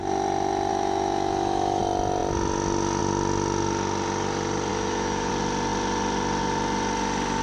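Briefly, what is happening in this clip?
Clarke Air Industrial 110-litre air compressor switched on.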